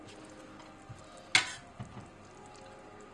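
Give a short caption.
Cutlery clinking and knocking against a plate: a handful of sharp, irregular clicks.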